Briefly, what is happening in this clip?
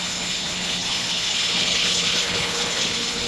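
Electric T-Rex 450-class RC helicopter in flight.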